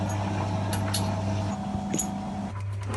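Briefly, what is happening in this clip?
Scattered small metal clicks and clinks of bolts and tools being handled, over a steady low hum.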